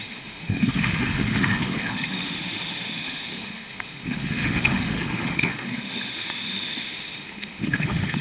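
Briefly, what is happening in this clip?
Scuba diver breathing through a regulator underwater.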